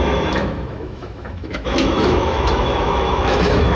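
1984 SamLZ passenger lift at work: its automatic sliding car doors and mechanism run noisily over a low hum. The noise drops about a second in, then comes a sharp click about two seconds in and the running noise builds again, with another click near the end.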